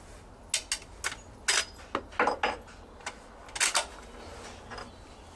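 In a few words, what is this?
rifle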